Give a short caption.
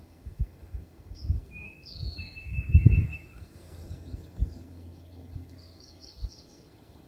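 Songbirds singing in spring woods.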